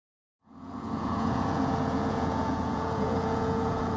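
A farm machine's engine running steadily with a constant hum, fading in quickly under a second in.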